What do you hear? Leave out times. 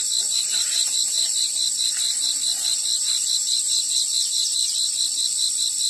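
An insect calling in a fast, evenly pulsed high trill.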